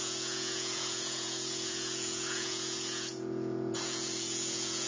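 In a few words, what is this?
spray gun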